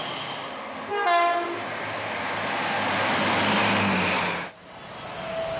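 A Class 345 electric train passes through at speed. About a second in there is a short horn blast, then the rush of the train grows louder before breaking off suddenly, and a brief single tone follows.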